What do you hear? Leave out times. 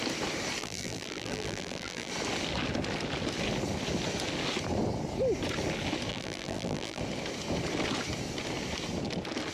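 Mountain bike riding down a dirt singletrack: tyres rolling over dirt and roots, and the chain and frame clattering over bumps, with wind buffeting the microphone.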